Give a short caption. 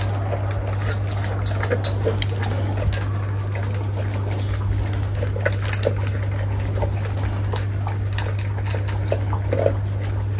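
Two young Kangal dogs eating dog food mixed with yogurt from bowls: scattered small crunches and clicks against the bowls, over a steady low hum.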